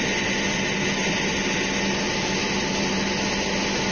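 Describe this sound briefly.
Steady hissing background noise with a low, even hum underneath, unchanging throughout, with no distinct events.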